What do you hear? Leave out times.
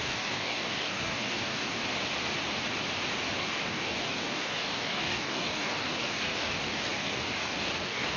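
Muddy flash-flood water pouring over a wide rock waterfall cascade: a loud, steady rush of whitewater, the river in swift, strong flood.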